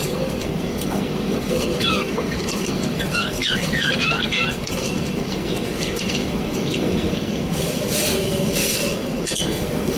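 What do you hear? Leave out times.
Budgerigars chirping on and off.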